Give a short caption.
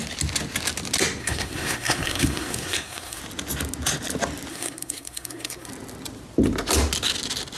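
Sheet of sandpaper crinkling as it is wrapped around a steel tube, and tape being pulled off its roll and torn, with irregular rustling and sharp handling clicks.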